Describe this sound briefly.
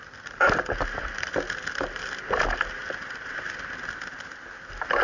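Riding sound of a bicycle on a rough road, picked up by an action camera: rapid rattles and knocks over a steady road noise.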